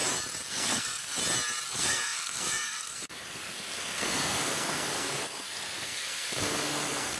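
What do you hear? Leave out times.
Angle grinder with a sanding disc grinding a forged steel knife blade, the disc rasping against the steel.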